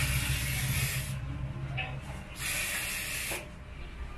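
Aerosol wound spray hissing in two bursts, about a second each, as it is sprayed onto an injured peacock's wound.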